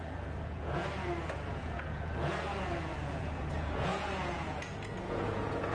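Two-stroke 125 cc Grand Prix racing motorcycle engine being revved in repeated blips, about one every second and a half, over a steady low running note.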